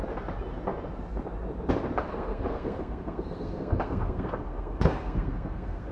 East Garfield Park, Chicago, July 4th fireworks - July 4th fireworks
fireworks, July 4th, illegal, celebration, explosive, Chicago
IL, USA, 4 July 2010, 20:54